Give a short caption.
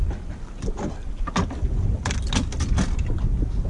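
Wind buffeting the microphone in a steady low rumble.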